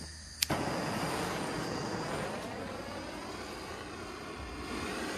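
Two sharp clicks, then a handheld propane torch catches and burns with a steady hiss.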